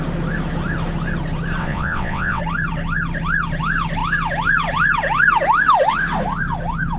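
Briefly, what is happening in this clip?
Emergency vehicle siren on a fast yelp.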